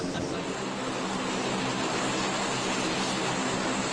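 Four Allison T56 turboprop engines of a C-130E Hercules running steadily: a loud, even rush with a steady drone of propeller tones underneath.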